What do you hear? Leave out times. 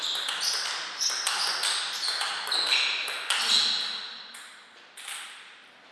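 Table tennis rallies: the ball clicking off the bats and the table in quick runs of sharp, ringing hits, three rallies with short pauses between points.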